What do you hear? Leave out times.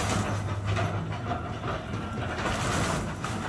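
Excavator with a demolition grapple tearing apart a wood-frame house: its diesel engine runs steadily under an irregular clatter of cracking, splintering timber and crashing debris.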